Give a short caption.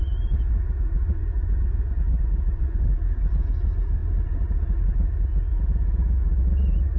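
Loud, steady low rumble of wind buffeting the nest-camera microphone, with faint, short high chirps of birds scattered through it.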